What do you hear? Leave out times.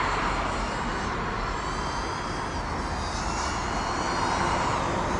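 GEPRC CineLog 35 FPV cinewhoop's motors and ducted propellers whining in flight.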